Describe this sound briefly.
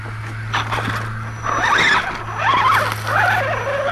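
Radio-controlled rock crawlers climbing rock: electric motor and gear whine rising and falling with the throttle over a steady low hum, with many clicks and knocks of tyres and chassis on the stone.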